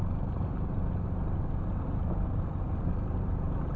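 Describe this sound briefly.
A boat engine idling steadily with an even low hum.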